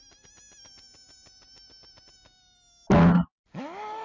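A high, buzzing pitched tone chopped into rapid, even pulses, held for about two and a half seconds and then fading. A sudden very loud, short burst follows about three seconds in, and a rising pitched glide near the end.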